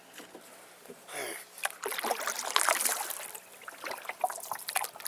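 Water splashing and dripping against a small boat, a dense crackling patch about one and a half seconds in, then scattered drips and small splashes.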